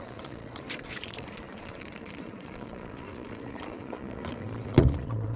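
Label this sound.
boat motor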